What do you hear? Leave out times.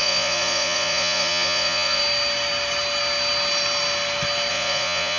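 Shop vacuum running, sucking debris out of the engine's open intake ports through a narrow tube on its hose.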